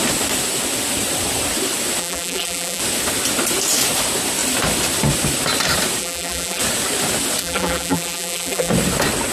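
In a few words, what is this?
knocking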